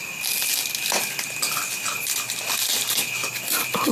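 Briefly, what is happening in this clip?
Raccoon cubs chewing and crunching on garden plant leaves and stems.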